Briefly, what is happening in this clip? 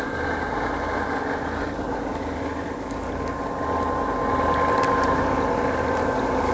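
Diesel engine of a passing river tug, a steady drone with a regular low throb.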